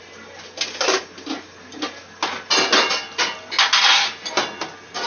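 Clinking and clattering of metal and glass kitchenware being handled and set down: a quick run of sharp clinks and knocks, some ringing briefly, starting about half a second in.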